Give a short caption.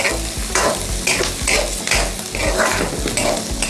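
Chopped vegetables (onions, green beans, bell peppers) sizzling as they stir-fry in an oiled nonstick wok.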